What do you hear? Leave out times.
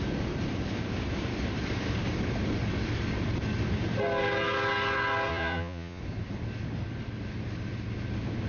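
Diesel freight locomotives and their cars rumbling steadily past.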